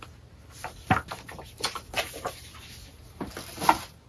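Soft paper handling: a few scattered rustles and light taps as a printed booklet's pages are leafed and the booklet is set aside.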